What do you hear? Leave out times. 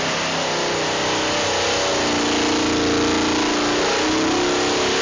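Bored-and-stroked 427-cubic-inch LS V8 running naturally aspirated on an engine dyno, making wide-open-throttle pulls.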